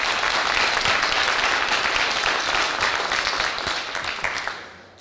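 Audience applauding, dense clapping that dies away near the end.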